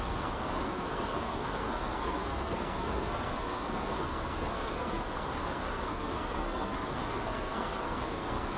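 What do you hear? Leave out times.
Fast, high river water rushing steadily over riffles, an even wash of water noise with a low rumble underneath.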